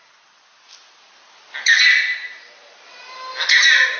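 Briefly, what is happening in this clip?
Rainbow lorikeet squawking.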